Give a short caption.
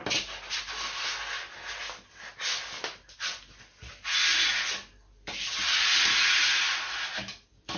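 A hand and a metal ruler rubbing and sliding over the printed cover sheet of a diamond painting canvas, pressing it flat.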